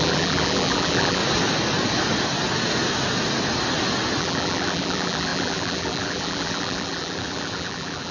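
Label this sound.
floodwater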